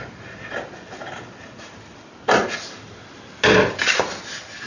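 Two sharp knocks about a second apart, the second louder, then a few lighter clicks. Hard objects are being set down and handled on a work surface, after faint rustling.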